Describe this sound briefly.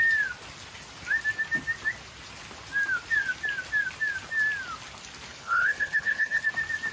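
Clear whistled phrases kept within a narrow band of pitch.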